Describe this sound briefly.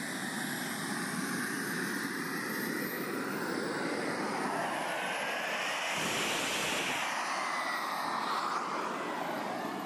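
Small model turbine engine of a radio-controlled jet running on the ground.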